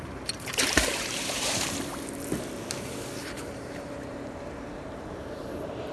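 Heavy fishing magnet on a rope thrown off a dock and splashing into the lake about a second in, with a couple of sharp knocks around it. A steady low motor hum runs underneath.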